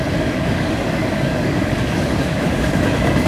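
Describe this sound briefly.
Covered hopper cars of a 207-car freight train rolling past on a curve.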